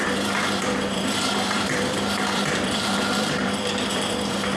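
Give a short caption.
Kitchen clatter: a few sharp knocks and clinks of blender parts and utensils being handled, over a steady low electrical hum.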